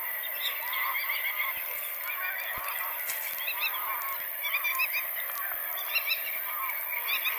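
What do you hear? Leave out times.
A large flock of geese honking, with many overlapping calls.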